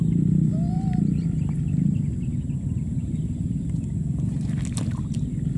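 Baby monkey giving two short rising-then-falling coo calls, one at the start and one about half a second in, over a steady low rumble. A brief crackle comes about four and a half seconds in.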